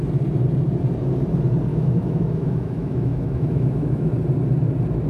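Car wash dryer blowers running, heard from inside the car as a loud, steady low rumble while they blow the rinse water off the glass.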